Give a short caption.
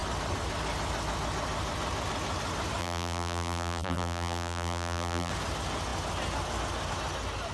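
Heavy truck engine running steadily at idle.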